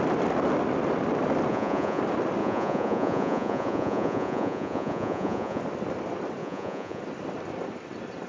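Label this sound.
vehicle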